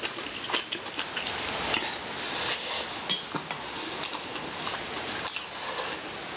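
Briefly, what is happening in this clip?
Two people eating at close range: chewing and slurping soup from spoons, with many small clicks of chopsticks and spoons against ceramic bowls and plates.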